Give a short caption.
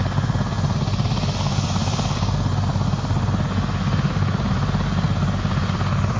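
Helicopter on the ground with its engine and rotor running, a steady drone that does not change.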